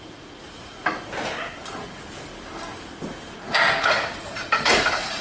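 Light metallic clicks and rattles of hand-fitting a stabilizer link's bolt, washers and bushings, with a few sharper clacks from about four seconds in.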